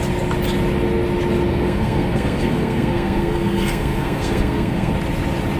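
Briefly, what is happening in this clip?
Steady cabin noise of an Airbus A321 taxiing: the low hum of the jet engines with a few steady tones in it, and a few faint clicks and rattles from the cabin.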